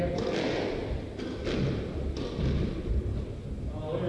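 A run of dull thuds and knocks on a wooden squash court, several a second apart, with faint voices in the background.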